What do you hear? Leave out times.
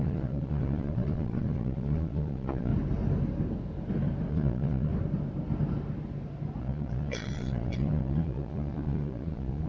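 Steady low engine drone and rolling noise heard from inside a moving vehicle.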